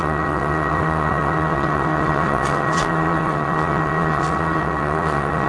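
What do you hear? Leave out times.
Cabin noise of an Airbus A319 in flight, heard from a window seat beside the engine: a steady jet-engine drone with several constant tones over the rush of air.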